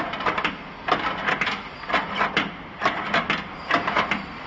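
Conveyor chain of a flow pack wrapping machine clattering link by link as a hand-turned handle drives the sprocket and pulls the chain through. The sound is irregular runs of sharp clicks and clacks.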